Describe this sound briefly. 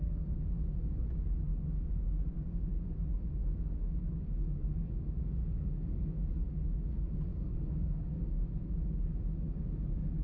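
Steady engine hum and low rumble of an Airbus A319 taxiing, heard inside the passenger cabin.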